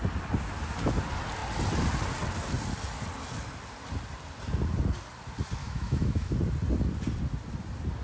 Sound effects > Vehicles
Montées Mont Rose
Density, Marseille, urban